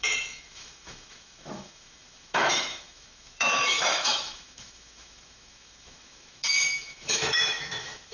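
Glass tumblers and mugs clinking and knocking as they are lifted out of a dishwasher's top rack and set onto a cupboard shelf. The sharp clinks come in small clusters every second or two, and some leave a short glassy ring.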